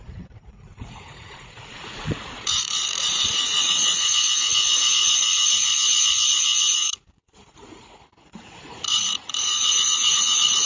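Conventional fishing reel being cranked, its gears giving a loud, steady ratcheting buzz. It starts about two and a half seconds in, stops for about two seconds, and starts again near the end.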